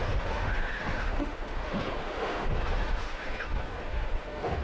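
Wind buffeting the microphone, with a low rumble that rises and falls, over small waves lapping against the hull of a small boat.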